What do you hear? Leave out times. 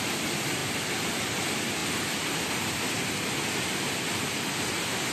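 Steady rushing of turbulent floodwater pouring and churning through a sluice gate, a continuous loud wash of water noise.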